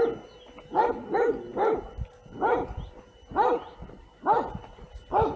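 A dog barking repeatedly: short, pitched barks in singles and quick pairs, about one a second.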